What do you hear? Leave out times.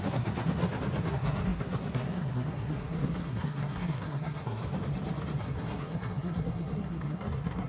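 Steam locomotive working hard as it passes.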